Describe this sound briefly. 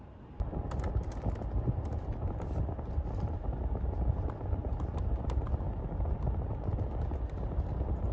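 Typing on a laptop keyboard.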